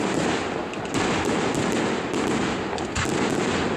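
Aerial firework shells bursting in quick succession: a rapid string of sharp bangs, the loudest about a second in and near three seconds in, each followed by a rolling echo.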